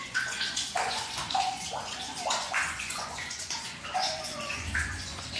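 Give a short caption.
Spring water trickling and dripping into a stone well, with many small irregular splashes over a steady running-water hiss.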